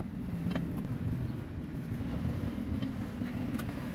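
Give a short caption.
Steady low rumble of street traffic, with a few sharp taps of a knife on a wooden chopping block as roast pork belly is sliced.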